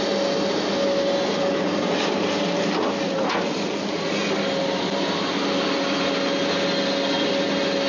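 Hitachi 850LC excavator's diesel engine and hydraulics running steadily as the bucket is worked, heard from inside the cab, with a steady tone in the noise. Two sharp knocks about three seconds in, half a second apart.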